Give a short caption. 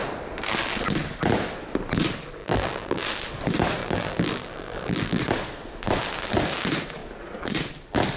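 Primed Pyrotechnics consumer barrage cakes firing close by in quick succession.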